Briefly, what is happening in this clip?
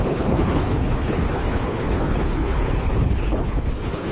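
Rough sea surf breaking and washing over shoreline rocks, with wind buffeting the microphone in a steady low rumble.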